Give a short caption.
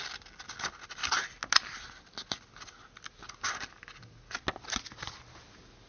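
Pages of a small paper instruction booklet being leafed through by hand: a string of quick papery flicks and rustles.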